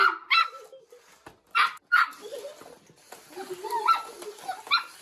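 Small dog barking in short, sharp yips, five in the first two and a half seconds, then softer whimpering sounds.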